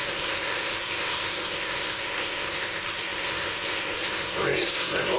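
A large congregation clapping hands in sustained applause, a dense even patter. A man's voice comes back in over the clapping near the end.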